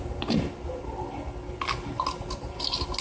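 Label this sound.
slime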